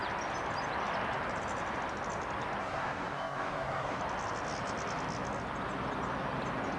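Flock of European goldfinches twittering: many short, high, thin chirps, denser in a couple of stretches, over a steady background hiss.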